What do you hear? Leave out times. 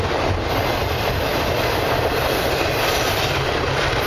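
Double-stack intermodal container well cars of a long freight train rolling past.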